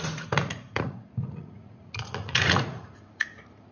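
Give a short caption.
Plastic case of a mobile phone charger being pried apart with a screwdriver: a series of about eight sharp cracks and snaps.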